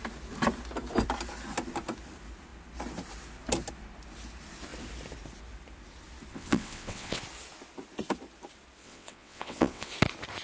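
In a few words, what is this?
plastic trim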